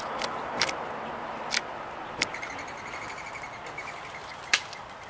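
Outdoor background hiss with scattered sharp clicks and taps, and a faint, thin bird trill in the middle.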